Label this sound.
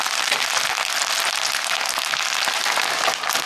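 chopping and frying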